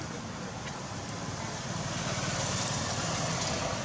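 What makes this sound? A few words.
background noise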